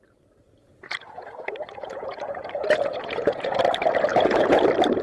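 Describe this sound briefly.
Creek water heard through a submerged camera.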